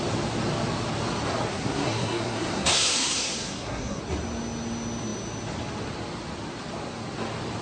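A PET preform injection moulding machine and its take-out robot running, with a steady industrial machine drone. About three seconds in comes a short, loud hiss of air.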